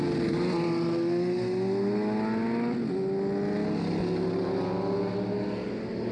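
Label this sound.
motorcycle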